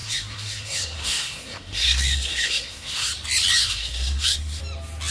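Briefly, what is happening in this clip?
A flock of sun conures screeching: harsh, high squawks one after another, many overlapping, without a break.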